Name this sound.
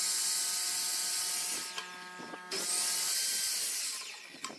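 miter saw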